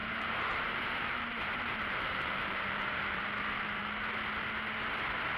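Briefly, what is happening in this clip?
Racing VW Golf Mk1's four-cylinder engine heard from inside the cabin at racing speed, its note rising and falling with the revs, under a loud, steady rush of road and wind noise.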